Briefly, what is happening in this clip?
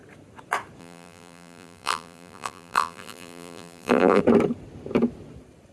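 Lip balm tubes and their packaging being handled.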